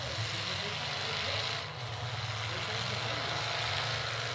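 Engines of demolition-derby pickup trucks running hard with a heavy, steady low rumble as the trucks shove against each other.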